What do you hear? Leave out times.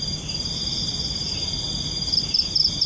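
Tropical forest night chorus: a steady high drone of crickets and other insects.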